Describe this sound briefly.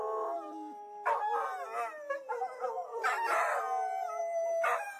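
Several dogs howling together in a long, drawn-out chorus, their overlapping voices rising and falling in pitch.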